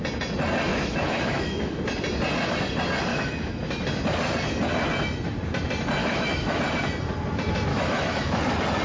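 Union Pacific freight train's boxcars rolling past close by, the steel wheels clacking over rail joints in a steady run of knocks, with a high wheel squeal at times.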